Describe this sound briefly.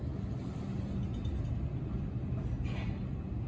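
New York City subway train running on the rails: a steady rumble with a low, even motor hum.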